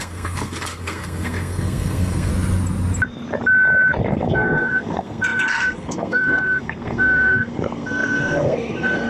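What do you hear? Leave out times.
Excavator's diesel engine running with a steady low hum.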